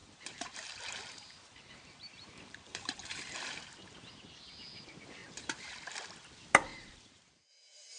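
A small hooked fish splashing at the surface as it is played in on float tackle, with light clicks of water and tackle. One sharp click near the end is the loudest sound.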